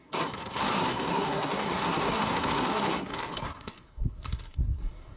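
Pneumatic impact wrench hammering steadily for about three seconds as it works bolts loose, followed by a few separate knocks and thumps.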